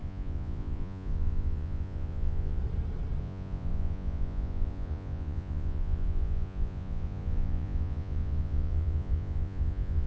As per the other "bigwave to shallow" sounds, but stretched a bit using Paulstretch in Audacity.